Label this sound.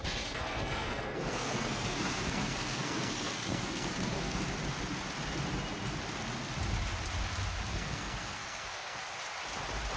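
rain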